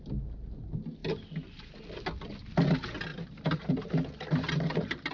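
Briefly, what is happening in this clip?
Wire crawfish trap lifted and shaken out.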